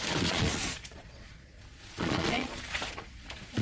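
Cardboard boxes and plastic-bagged packages being handled and rummaged through, in a few short bursts of rustling and knocking with quieter pauses between.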